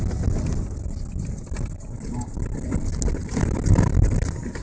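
Vehicle engine and road noise heard from inside the cabin while driving: a steady low rumble.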